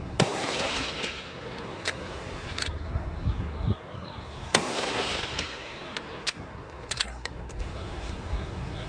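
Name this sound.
rifle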